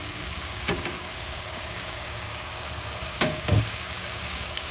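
Melted garlic butter poured into a hot frying pan over cornstarch-coated fish fillets, sizzling steadily. There are light knocks about a second in and twice a little after three seconds in.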